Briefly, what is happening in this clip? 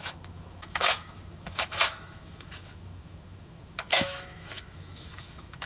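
Spring-powered toy foam-dart blaster, a Glock-style pistol in a carbine kit, fired shot after shot.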